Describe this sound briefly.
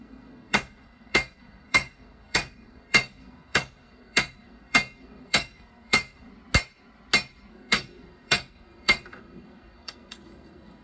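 Hand hammer striking a red-hot leaf-spring steel knife blank on an anvil to forge in the bevel.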